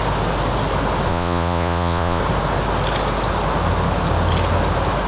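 Steady outdoor background hiss, with a few faint, short high-pitched sounds around the middle.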